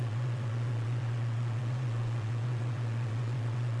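Steady low hum with a constant hiss under it, unchanging throughout.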